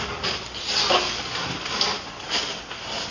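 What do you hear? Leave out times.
Cardboard box being opened by hand: flaps scraping and rustling, with a few sharp knocks.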